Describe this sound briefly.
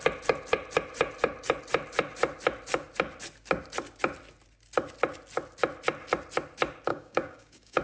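A long kitchen knife shredding a head of cabbage on a wooden cutting board.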